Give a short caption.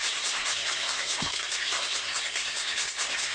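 Nutmeg being grated on a flat metal hand grater: quick, even scraping strokes repeated without pause.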